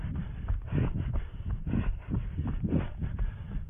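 A runner's footfalls on a dirt and gravel track, picked up through a head-mounted camera as a steady rhythm of low thuds, about two to three a second, over a constant low rumble.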